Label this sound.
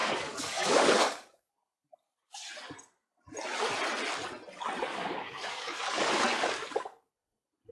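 ocean waves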